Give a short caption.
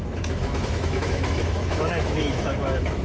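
Steady low hum of outdoor city background noise, with faint distant voices now and then.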